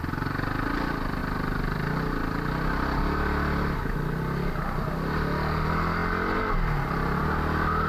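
Yamaha WR250R's 250 cc single-cylinder four-stroke engine under way on a dirt trail, its pitch rising and falling with the throttle. About six seconds in it revs up and drops back suddenly, with a brief louder moment at the peak.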